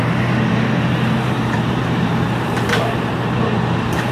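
Steady drone of a fire engine's diesel engine running its pump to feed the hose line, over a continuous hiss of the hose spraying water onto a burning ambulance. A few light clicks are heard about three and four seconds in.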